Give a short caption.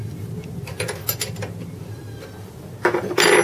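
Metal clinks and knocks of tools and parts being handled on a small bench lathe.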